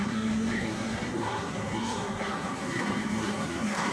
schio stazione bar
bar (schio stazione)